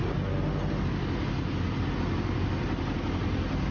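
Steady low rumble of a motor vehicle engine running nearby.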